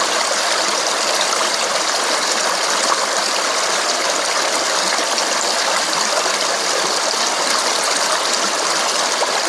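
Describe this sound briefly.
Flowing stream water babbling in a steady, unbroken rush.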